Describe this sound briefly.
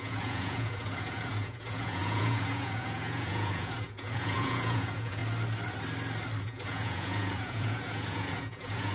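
Longarm quilting machine stitching steadily in free motion, in stitch-regulated cruise mode, its motor humming as the needle runs.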